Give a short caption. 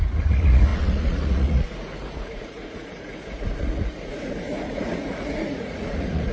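Jeep engines running and revving unevenly on a rough dirt track.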